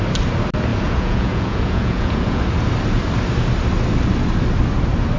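Steady outdoor street rumble: wind buffeting the action-camera microphone, mixed with car traffic driving past.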